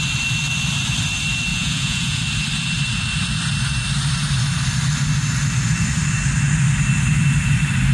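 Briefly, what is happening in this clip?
F/A-18 Hornet's twin General Electric F404 turbofans running at taxi power: a steady high whine over a low rumble, growing slowly and evenly louder as the jet taxis closer.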